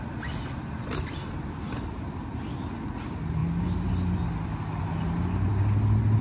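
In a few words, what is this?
RC car motor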